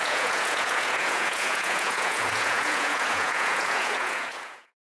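Audience applauding steadily, fading out quickly about four and a half seconds in.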